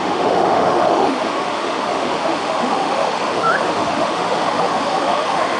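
Steady outdoor rushing noise, like distant surf or wind, with a faint short rising chirp about three and a half seconds in.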